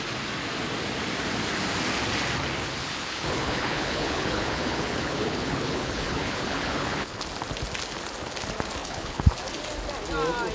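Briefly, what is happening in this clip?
Heavy rain pouring onto a wet paved street, a steady hiss of drops hitting the surface and standing water.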